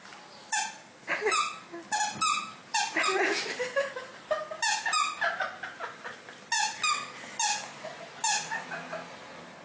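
Squeaker in a plush dog toy squeaking repeatedly as a small dog bites and chews it. About a dozen short squeaks come in clusters, each dipping a little in pitch.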